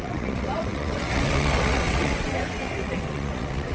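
A motor scooter's engine running close by, briefly louder for about a second in the middle, over the scattered voices of people on the street.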